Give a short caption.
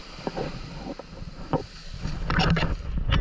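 Water splashing and sloshing against an action camera at the surface.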